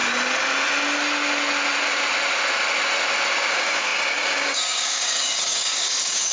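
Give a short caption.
Evolution R255SMS sliding mitre saw running and cutting through copper pipe at a 45-degree angle with its multi-material blade.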